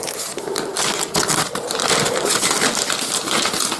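A small clear plastic bag crinkling and crackling as it is handled and opened by hand, with one sharper crackle about a second in.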